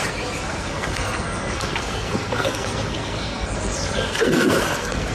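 Low, steady lakeside background with one brief splash about four seconds in: a hooked trout thrashing at the surface while it is played on a fly line.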